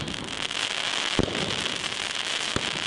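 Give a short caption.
Funke 'Blinkcracker Weiden' firework battery firing its shots.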